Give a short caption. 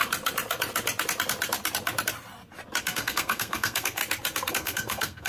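Vintage Mister Screwball Jr wind-up toy's clockwork mechanism running: rapid, even clicking in four stretches broken by short pauses.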